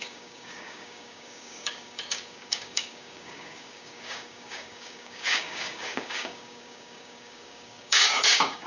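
Light metal taps and clinks from the tool work on the crankshaft and steel connecting rods, then a sharp double click about seven and a half seconds in: a click-type torque wrench breaking over as an ARP rod bolt reaches its set torque.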